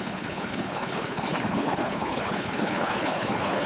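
Ride-on miniature train rolling slowly along its track, a steady running rumble from the locomotive and wheels that grows slightly louder.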